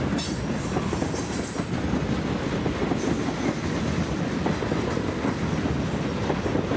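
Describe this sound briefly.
Loaded freight cars (boxcars and tank cars) rolling past close by: a steady noise of steel wheels on the rails that keeps the same loudness throughout.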